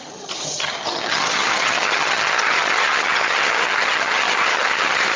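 Audience applauding in a concert hall, swelling about half a second in and then holding steady.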